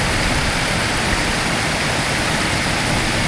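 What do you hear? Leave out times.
Creek water pouring over a low rock ledge into a shallow pool: a steady rushing splash.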